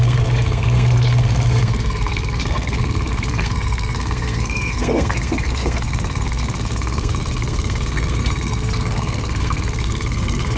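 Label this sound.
small motor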